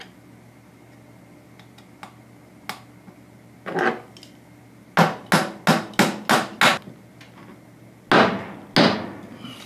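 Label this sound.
gunsmithing tools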